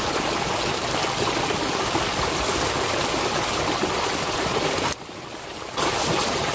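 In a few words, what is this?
stream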